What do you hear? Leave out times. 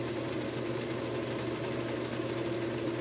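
Small metal lathe running steadily with an even motor and gear hum while a bar held in the chuck is turned down.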